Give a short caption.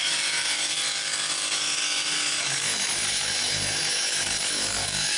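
Byfo spiral duct forming machine running, rolling metal strip into spiral-seamed duct.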